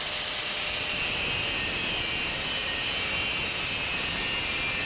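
Angle grinder with a thin cutoff disc cutting through a round steel bar held in a bench vise. The hissing grinding starts abruptly and holds steady.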